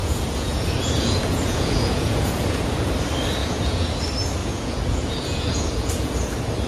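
Steady low background noise with small birds chirping now and then.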